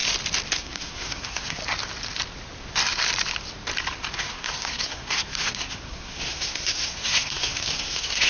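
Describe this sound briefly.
Dry birch bark crinkling and tearing in the hands as it is pulled apart and stuffed into a split-log stove as tinder.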